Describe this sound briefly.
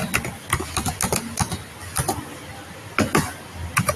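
Typing on a computer keyboard: a faint run of separate, irregularly spaced key clicks.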